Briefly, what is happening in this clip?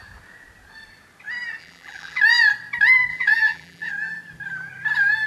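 A bird calling over and over.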